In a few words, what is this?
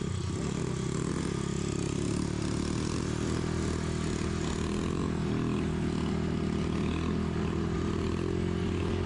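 motorcycle engine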